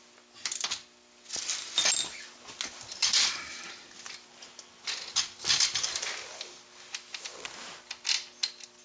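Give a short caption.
Metal parts of a snowmobile rear skid clinking and clattering as steel shafts, bolts and washers are handled and fitted to the aluminium rail: irregular clicks and clanks, a few louder ones, over a faint steady hum.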